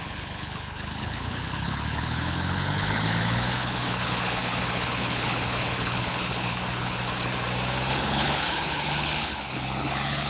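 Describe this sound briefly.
John Deere and Sonalika tractor diesel engines at full throttle, labouring against each other in a tug-of-war.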